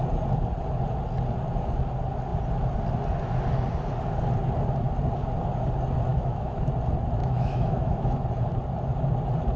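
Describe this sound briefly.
Steady wind rush on the microphone of a camera carried on a moving bicycle.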